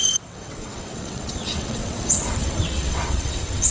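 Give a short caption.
Birds calling outdoors over a low rumble of wind.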